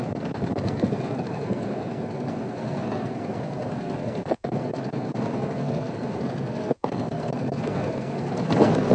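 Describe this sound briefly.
Safari 4x4 vehicle driving along a rough dirt track.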